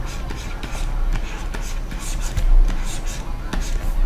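Stylus scratching across a pen tablet's drawing surface in a run of short strokes, several a second, over a steady low hum.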